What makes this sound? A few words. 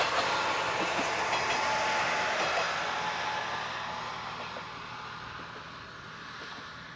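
train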